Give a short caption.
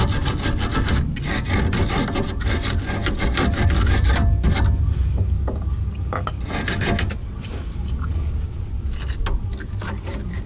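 Hands and a wrench working on a Mazda 6's front suspension at the stabilizer link: irregular metallic clicks and scraping over a steady low rumble.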